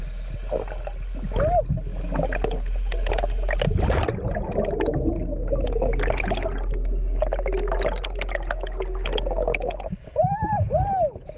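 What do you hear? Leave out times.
Scuba breathing heard underwater.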